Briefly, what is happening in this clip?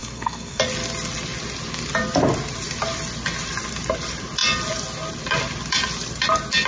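Chopped onions sautéing in olive oil in an enamelled pot, a quiet steady sizzle, while a wooden spoon stirs them and knocks against the pot in sharp, irregular clicks.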